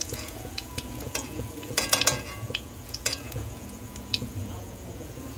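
A metal spatula scraping and clicking against a steel wok, with a cluster of clicks about two seconds in, over the faint sizzle of hot frying oil.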